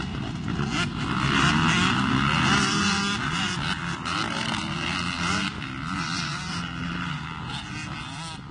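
Several motocross dirt bike engines revving as the bikes race round the track, the pitch rising and falling with the throttle. Loudest about one and a half to three and a half seconds in.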